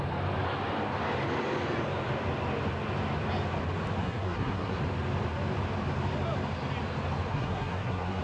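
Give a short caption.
Car engines idling steadily with a low, even rumble, under a dense background of crowd voices.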